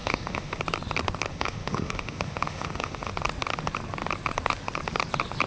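Bicycle tyres rolling over a dirt trail littered with dry leaves and twigs: a dense, irregular crackle and patter of small clicks.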